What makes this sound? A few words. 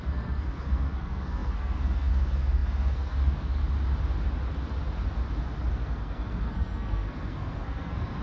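ambient noise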